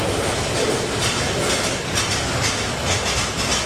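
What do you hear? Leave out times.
Freight train of curtain-sided wagons rolling past: a steady rumble of wheels on rail, with a continual run of clicks as the wheels cross rail joints.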